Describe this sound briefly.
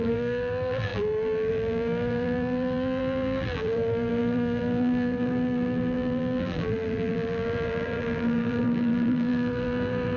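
2007 Yamaha R6's inline-four engine at speed on track, with a steady rush of noise beneath.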